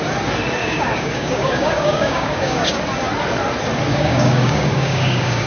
Santiago de Cuba, street corner, San Geronimo and Mariano Corona